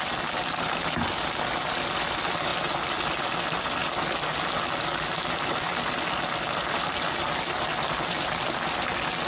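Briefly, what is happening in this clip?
Chicken curry with flat beans simmering in an aluminium pot on a gas hob: a steady hiss of bubbling liquid, broken by three short sharp clicks spread through it.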